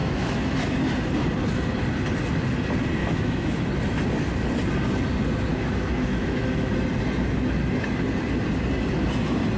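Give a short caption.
Freight train of intermodal well cars rolling past at close range: a loud, steady rumble of wheels on rail with clacking over the joints and a faint, thin high squeal from the wheels.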